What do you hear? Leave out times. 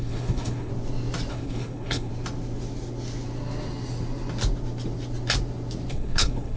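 2014 Panini Contenders football trading cards being handled and slid against one another.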